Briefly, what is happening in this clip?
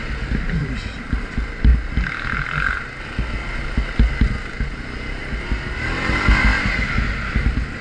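An ATV engine running under way on a snowy trail, heard from a camera mounted on the quad, with a low rumble and several knocks as it jolts over the bumps.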